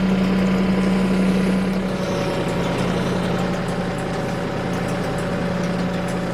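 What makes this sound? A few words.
tractor engine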